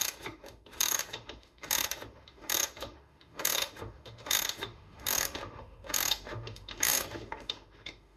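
Socket ratchet wrench clicking as it undoes an engine mounting bolt. There are about nine strokes, a little under one a second, and they stop about seven and a half seconds in.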